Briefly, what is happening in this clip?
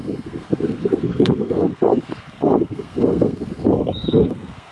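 Wind buffeting the microphone in uneven gusts that come and go.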